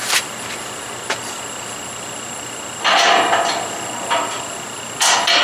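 Gazebo corner brace being worked into the aluminum frame by hand: faint clicks early, a short scraping knock about two and a half seconds in, then a cluster of louder knocks and scrapes near the end as it is pushed into place.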